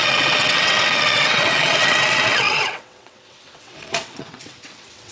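Small electric mini blender motor running under load as it grinds meatball dough of meat, ice, egg and flour. The motor stops about two and a half seconds in, followed by a couple of light knocks.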